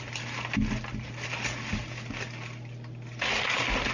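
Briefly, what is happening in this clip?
Thin plastic produce bags crinkling and rustling as vegetables are pulled out of them, with light knocks of potatoes and a carrot set down on the counter.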